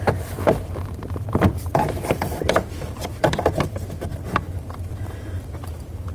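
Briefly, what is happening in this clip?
Plastic trim tool prying at a car's lower dash trim panel: scattered light clicks and knocks of plastic on plastic.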